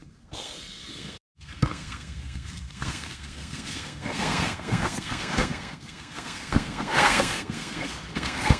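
Rustling and handling noises of camping gear inside a tent, with bedding and a crinkly foil ground mat shifting and scattered small knocks and clicks. The sound starts after a brief gap about one and a half seconds in.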